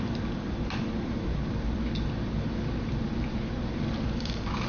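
Steady low room hum, with a few faint clicks and soft sips as tea is drunk from a foam cup, the sips clustered near the end.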